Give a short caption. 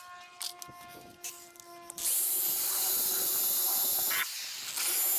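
Power drill boring into a wooden beam.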